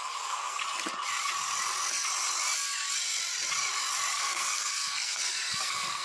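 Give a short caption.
Radio-controlled Huina dump truck's electric motor and gearbox whining steadily as it drives up a dirt slope, with three sharp clicks.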